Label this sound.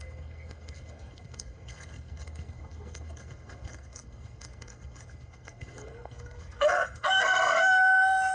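chicken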